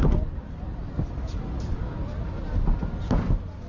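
Two thuds of judoka landing forward breakfalls on foam tatami mats, about three seconds apart.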